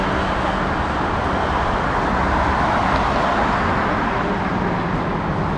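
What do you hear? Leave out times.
City street traffic: cars driving through an intersection, a steady mix of engine hum and tyre noise.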